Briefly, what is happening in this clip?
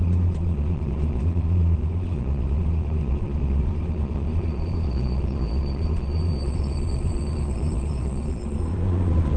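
Diesel engine of a BB 67400 locomotive running under power, heard from inside the cab.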